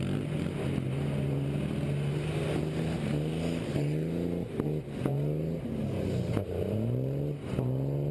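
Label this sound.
pickup truck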